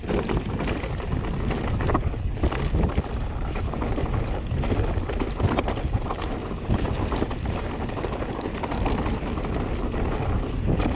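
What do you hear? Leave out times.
Wind buffeting a helmet or bike-mounted action-camera microphone during a fast mountain-bike descent, with tyres running over a rough trail and a constant patter of small knocks and rattles from the bike over bumps.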